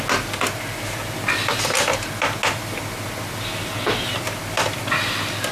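Irregular sharp clicks and taps, about eight in all, of a screwdriver and small metal parts being handled while the screws are taken out of a laptop's base.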